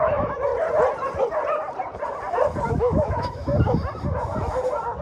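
Many dogs barking and yelping at once in a dense, overlapping chorus, with no single dog standing out.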